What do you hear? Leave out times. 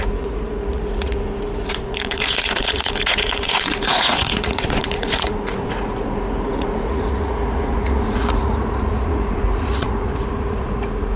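A Magic.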